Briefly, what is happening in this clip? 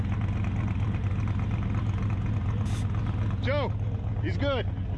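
Drag-racing engines on the starting line.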